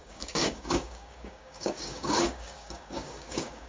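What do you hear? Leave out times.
Scissors snipping packing tape and hands handling a cardboard box: scattered short snips, scrapes and rustles. A dog sniffs at the box.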